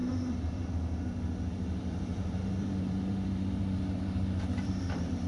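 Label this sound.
excavator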